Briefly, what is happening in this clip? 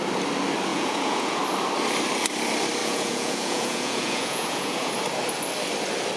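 Steady outdoor background noise.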